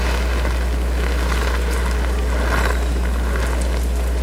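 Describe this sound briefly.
Steady low hum.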